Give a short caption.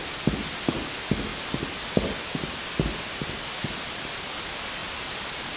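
Steady hiss of radio static, with irregular short low pops or clicks scattered through it.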